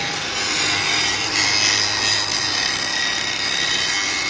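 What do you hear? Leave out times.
Electric angle grinder with an abrasive disc grinding into the steel ball-socket housing of a tie rod end: a steady, loud grinding hiss with a faint motor whine that rises and falls a little as the disc bites into the metal.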